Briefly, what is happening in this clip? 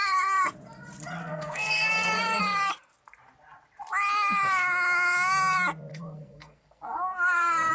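Domestic cat yowling in six long, wavering calls, with a low growl beneath them, as it eats a rat it has caught.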